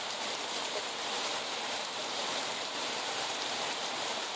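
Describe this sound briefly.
Heavy rain pouring down steadily as an even hiss, with no thunder or sudden strikes.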